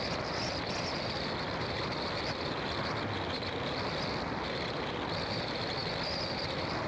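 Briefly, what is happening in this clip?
Steady road and wind noise of a car driving along a country road, with a high hiss that swells and fades several times.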